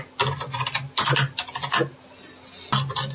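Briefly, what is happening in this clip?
Computer keyboard typing.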